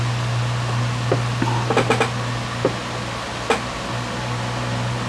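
A few light clicks from working a Graupner MX-20 radio transmitter's switch and setting keys: one about a second in, a quick run of three just after two seconds, single clicks about a second apart after that and a faint one near the end, over a steady low hum.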